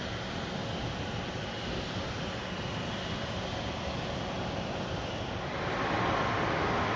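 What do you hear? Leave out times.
Jet airliner engines passing overhead.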